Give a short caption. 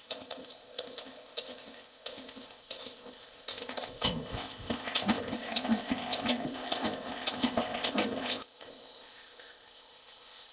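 Chain drive of a hand-cranked skewer grill rattling over its sprocket.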